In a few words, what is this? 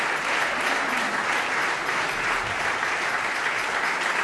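applause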